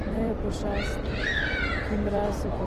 S-bahn Neukölln, Berlin, Germany - reading Pier Paolo Pasolini
reading poem Pošast ali Metulj? (Mostru o pavea?) by Pier Paolo Pasolini
Sonopoetic paths Berlin
4 September 2015, 21:59